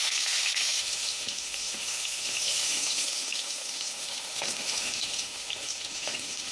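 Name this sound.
frying plantain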